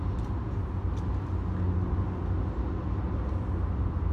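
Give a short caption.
Steady low rumble of distant city traffic, with a few faint clicks over it.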